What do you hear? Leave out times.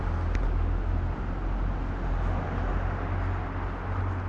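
Outdoor ambience.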